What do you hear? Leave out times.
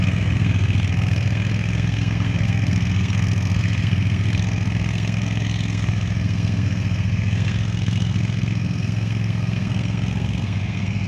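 Cub Cadet Pro Z 154S zero-turn mower's engine running steadily, a low hum that slowly grows fainter as the mower drives away across the grass.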